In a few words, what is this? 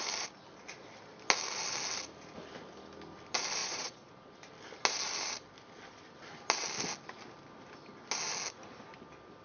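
welding arc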